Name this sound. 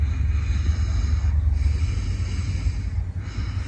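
breathing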